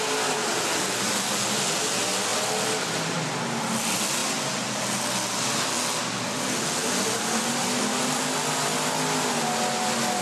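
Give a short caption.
Several demolition derby cars' engines revving at once, their pitches rising and falling over one another without a break.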